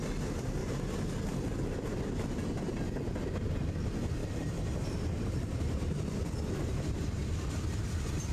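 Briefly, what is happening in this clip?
Freight train cars (covered hoppers, open-top hoppers and tank cars) rolling past at speed: a steady, loud rumble of steel wheels on the rails with the clickety-clack of wheels over rail joints.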